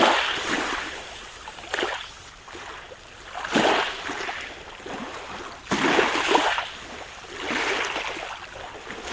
Patmos, Vagia, Griechenland - Leichte Wellen, Nacht
10 October 2004, 21:36